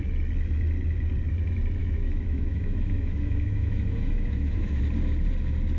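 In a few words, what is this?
car engine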